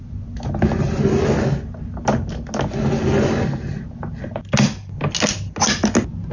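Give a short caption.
Three short stretches of rustling noise.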